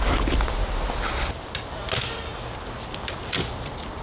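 Branches and dry leaf litter being handled in sped-up footage: dense rustling and ticking at first, then four sharp cracks of sticks in the second half.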